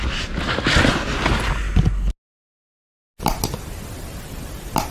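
Low rumble and hiss, then after a sudden cut to silence, four sharp clicks or knocks: two close together, then two more near the end.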